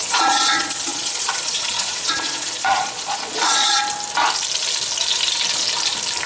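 Browned onions and whole spices sizzling in hot oil in an aluminium pot, stirred with a metal slotted spatula that scrapes across the pot's bottom in several louder strokes over the steady sizzle.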